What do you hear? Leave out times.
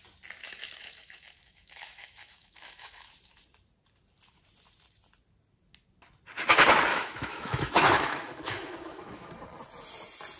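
Slime-filled balloons and a piping bag being cut open with scissors and squeezed, the slime squelching out in several separate bursts with airy hissing stretches.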